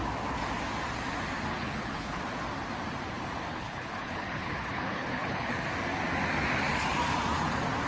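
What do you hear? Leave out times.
Road traffic: cars passing in a steady wash of engine and tyre noise that swells and eases.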